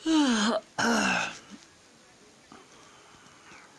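A cat meowing twice in quick succession, each call about half a second long and falling in pitch.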